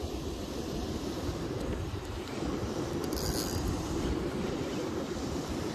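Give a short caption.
Steady rushing of river rapids mixed with wind buffeting the microphone.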